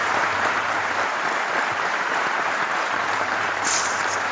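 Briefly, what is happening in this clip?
A large audience applauding steadily.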